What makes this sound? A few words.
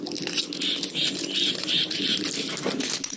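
packaging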